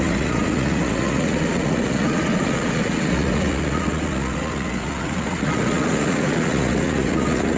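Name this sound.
inflator fan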